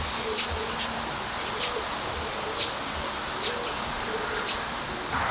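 Birds chirping in the background: short high chirps about once or twice a second, with short low cooing notes beneath. Near the end a louder, even rushing noise comes in.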